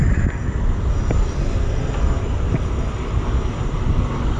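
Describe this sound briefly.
Steady low outdoor rumble that rises and falls, with a few faint clicks scattered through it.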